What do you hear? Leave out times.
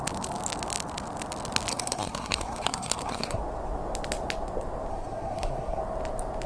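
Wood fire in a small wire-frame fire pit crackling and hissing.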